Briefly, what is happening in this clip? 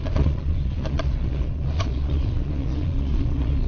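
Quad bike riding over a rough dirt track: a steady low drone of engine and wind buffeting the microphone, with frequent sharp knocks and rattles as the machine jolts over bumps.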